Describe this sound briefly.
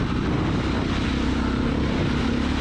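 Single-cylinder four-stroke KTM enduro dirt bike engine running steadily under way, its pitch rising and falling a little with the throttle, over the hiss of tyres and spray on a waterlogged trail.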